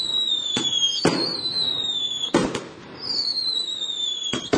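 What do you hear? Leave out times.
Multi-shot fireworks cake (GC8059) firing shot after shot.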